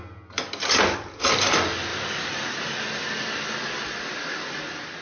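Coin slide of a coin-operated top-load washer pushed in and pulled back with several metallic clunks as the quarters drop. Then a steady rushing hiss as the washer starts, which fades near the end.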